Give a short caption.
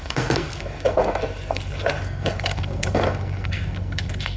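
Plastic parts bag crinkling and small clicks and knocks as hose fittings are handled.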